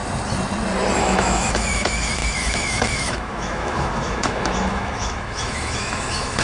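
Tools and gloved hands handling a laptop's metal bottom cover as it is opened, giving faint handling noise and a few sharp clicks, three of them close together near the end.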